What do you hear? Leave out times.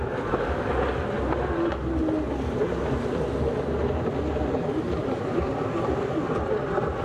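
Racing jet skis (personal watercraft) running at high revs, their engine notes wavering up and down as they race around the course.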